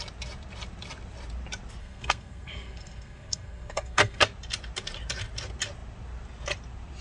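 Small screws being put back into the laptop's drive bay with a screwdriver: a faint, irregular series of small metallic clicks and ticks, with two sharper clicks about four seconds in.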